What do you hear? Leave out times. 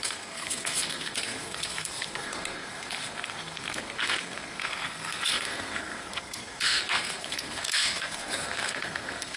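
Scattered light clicks and taps of the plastic body and chassis of a Trix Express D-Zug model railway coach being handled and fitted back together.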